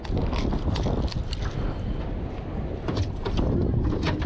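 Wind rumbling on the microphone over sea water splashing, with scattered short sharp clicks and taps.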